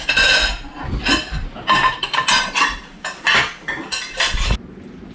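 Steel cutlery and a ceramic mug clinking and clattering against a ceramic plate as the dishes are picked up and cleared, a quick string of sharp clinks that cuts off abruptly about four seconds in.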